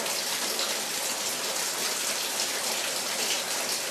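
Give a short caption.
Steady rain falling, an even hiss dotted with many small ticks of single drops, starting abruptly.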